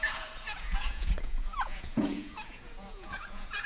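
Domestic turkeys calling: a series of short calls that glide up and down in pitch, with a lower call about two seconds in. A few knocks come from plastic poultry waterers being handled.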